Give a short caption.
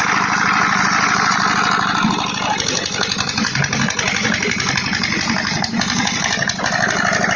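Stationary flywheel engine running steadily, belt-driving the tubewell's pump, which is delivering water from its outlet pipe: the pump is primed and working.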